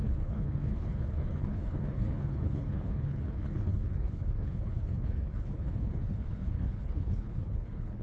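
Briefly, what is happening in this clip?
Steady low rumble of road noise heard from inside a car's cabin while driving at freeway speed.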